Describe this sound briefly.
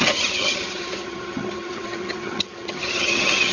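NZXT Apollo PC case running, its cooling fans giving a steady whirring hum.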